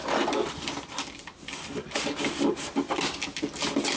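Cardboard box being opened by hand: packing tape pulled off and cardboard scraping and rustling, with several sharp clicks and knocks, the loudest a little after three seconds in.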